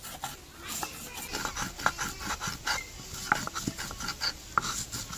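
A stone muller worked over a flat stone grinding slab (sil-batta), grinding whole garam masala spices: faint scraping with many small, irregular clicks.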